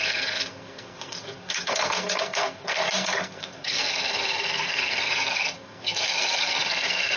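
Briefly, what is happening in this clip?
Flat hand file rasping along the edge of a steel axe head cut from an old table saw blade, in runs of quick strokes with short pauses between them.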